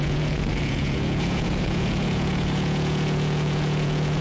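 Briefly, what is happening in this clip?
Motorcycle engine running on the move.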